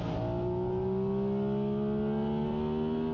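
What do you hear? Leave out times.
Sport motorcycle engine at racing speed, heard onboard under heavy wind rush.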